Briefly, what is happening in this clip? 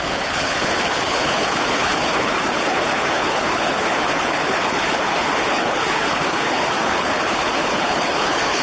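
Steady rushing noise with no distinct events, which shifts abruptly in level and tone a few times.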